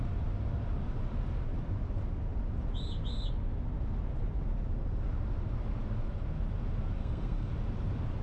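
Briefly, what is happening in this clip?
Bus engine and road noise heard from the driver's cab of a moving bus.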